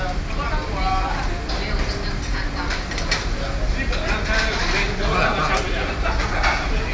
Sec., Tingzhou Rd., Zhongzheng Dist., Taipei City - Hot pot shop
Dining in the hot pot shop, Binaural recordings